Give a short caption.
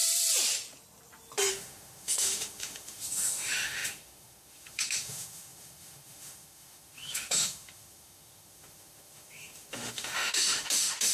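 Hand-held air tool on a shop air hose run free in four hissing bursts.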